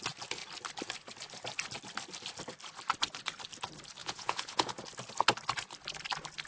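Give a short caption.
Hands kneading and squeezing a wet mixture of milk-soaked stale bread, beaten eggs and rum-soaked raisins, giving many short, irregular squelches and clicks.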